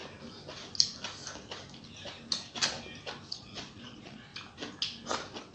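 Close, wet chewing and lip-smacking of a mouthful of rice and curry eaten by hand, as irregular clicks and smacks, along with the soft squish of fingers mixing rice on a steel plate.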